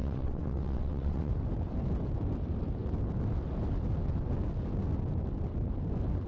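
Wind rushing over the onboard camera's microphone in the open nose of an Easyglider 4 RC sailplane as it glides low on its landing approach: a steady, loud, deep buffeting.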